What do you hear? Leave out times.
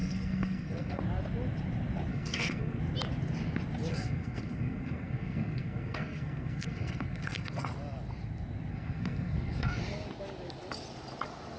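Tennis balls being hit with a racket and bouncing on a hard court.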